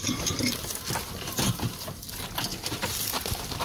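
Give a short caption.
Ferrets eating a whole raw pigeon: irregular crunching, clicking and tearing as they chew into the carcass.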